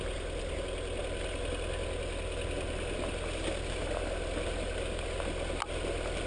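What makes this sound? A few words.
motorcycle engine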